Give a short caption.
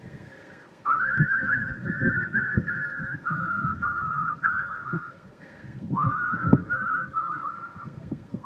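A person whistling a tune: a held note with a slow waver, a drop to lower notes.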